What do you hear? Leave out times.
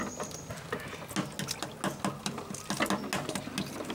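Shells of hard-boiled duck eggs being cracked and peeled by hand.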